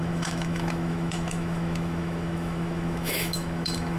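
Scattered light clicks and taps of small metal engine parts and hand tools being handled, with a brief rustle about three seconds in, over a steady low hum.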